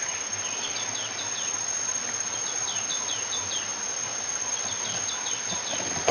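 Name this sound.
insects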